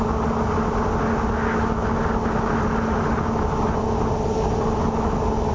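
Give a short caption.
Six Cobra CM2208-20 2000kv brushless motors spinning 6-inch HQProp 6045 propellers on a hexacopter in flight, a loud steady whine heard from on board.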